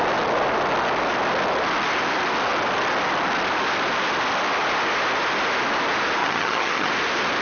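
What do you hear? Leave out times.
Steady, loud rush of airflow past the cockpit of a Calif glider in flight, an even hiss with no engine note.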